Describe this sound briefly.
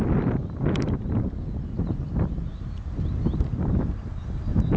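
Wind buffeting the microphone.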